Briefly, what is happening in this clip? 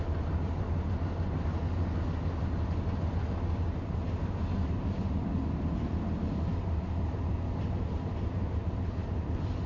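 Tyne and Wear Metrocar heard from inside the passenger saloon while running between stations: a steady, loud low rumble of the wheels and running gear, with a faint steady whine above it.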